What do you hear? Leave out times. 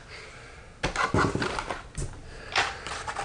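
Hot Wheels carded cars being handled: plastic blister packs and cardboard backs rustling, with a scatter of sharp clicks and taps at irregular intervals.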